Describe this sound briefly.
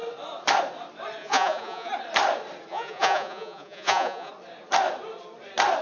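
A crowd of men doing matam, beating their bare chests with open palms in unison.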